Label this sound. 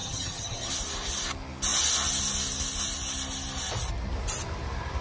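airbrush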